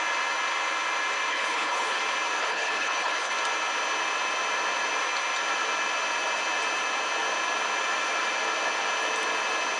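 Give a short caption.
Harrison M250 metal lathe spinning up and running steadily while machining and drilling a knurled metal knob.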